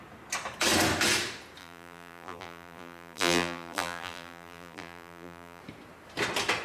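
Cordless drill-driver whirring in two short runs as it backs the screws out of an electrical panel cover, followed near the end by a quick clatter of the metal cover being handled as it comes off.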